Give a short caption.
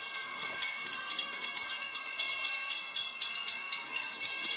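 A Union Pacific intermodal freight train rolls past with rushing wheel noise and high squealing from its wheels.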